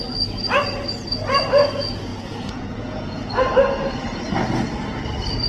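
Street dog barking: several short barks in two groups, one about a second in and another around four seconds in.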